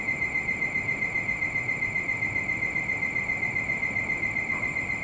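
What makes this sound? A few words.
insects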